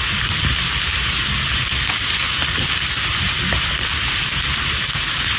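Food sizzling faintly in a frying pan over a wood campfire: a steady hiss with scattered small pops and crackles.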